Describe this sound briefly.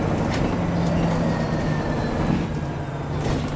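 Alexander Dennis Enviro400 Hybrid bus heard from inside the saloon while moving.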